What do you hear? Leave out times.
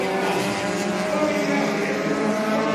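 Several race cars' engines running at speed around a circuit, their overlapping notes rising and falling as they accelerate, lift and pass.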